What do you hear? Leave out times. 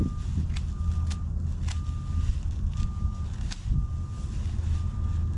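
Dead, dry annual fountain grass rustling and crackling as it is pulled out of concrete pots by hand, with scattered sharp snaps, over a steady low hum.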